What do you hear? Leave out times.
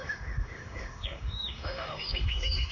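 Several wild birds calling and singing, with repeated chirps and fast trilled phrases.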